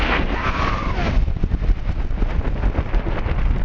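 Strong storm wind buffeting the phone's microphone, a heavy rumble with crackling gusts, over rough surf churning against the pier.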